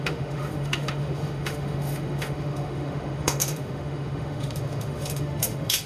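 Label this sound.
brake parts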